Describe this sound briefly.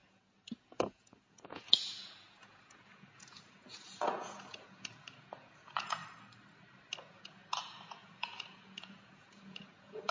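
Clicks, taps and short rustles of small hard-plastic parts being handled: the probe cable's plug pushed into a handheld fetal Doppler and the unit turned over to work at its back cover.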